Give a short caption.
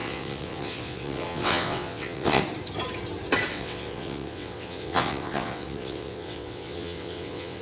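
Bánh xèo frying in deep oil in several woks: steady sizzling over a low hum.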